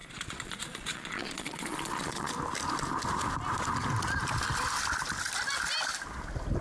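A freshly landed pink salmon flopping and slapping on the stony gravel: irregular knocks and clatter over a steady rushing hiss. Near the end the hiss stops and low rumbling handling noise on the microphone takes over.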